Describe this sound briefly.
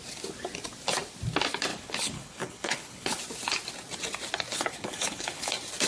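Folded white paper being creased and pressed along its accordion pleats by hand, giving irregular crinkling and sharp paper crackles throughout.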